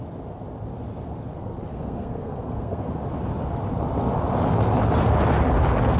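A vehicle's engine and road noise swelling steadily louder over several seconds, then cutting off abruptly.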